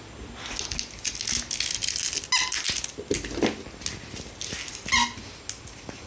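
A Shiba Inu biting a squeaky plush dog toy. It sets off a quick run of squeaks for about two seconds, then one more loud squeak a couple of seconds later.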